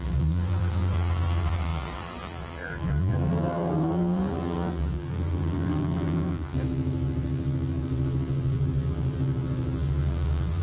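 Off-road 4x4 engine revving up and easing off twice while crawling through snow, then holding a steady drone from about six and a half seconds in.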